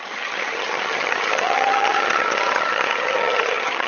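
Applause from many people clapping, swelling in over about the first second and then holding steady.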